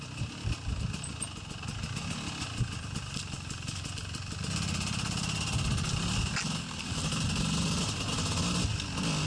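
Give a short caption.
Gas Gas 250 EC two-stroke enduro motorcycle being ridden on a rough trail, its engine revving up and down with the throttle.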